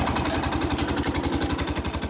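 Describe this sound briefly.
Cub Cadet 125 garden tractor's single-cylinder Kohler engine running steadily with an even, rapid putter while the tractor is driven across snow.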